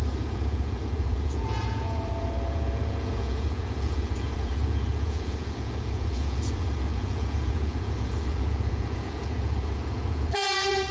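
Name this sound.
diesel locomotive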